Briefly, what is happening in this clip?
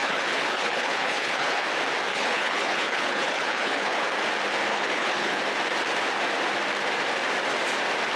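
Steady rain falling on forest foliage: an even, unbroken hiss with no single drops standing out.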